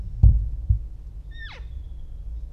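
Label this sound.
elk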